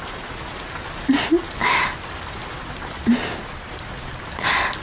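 A young woman's breathy exhales close to the microphone, about two seconds in and again near the end, with a few short soft vocal sounds between them: small effort noises as she squeezes in to cuddle.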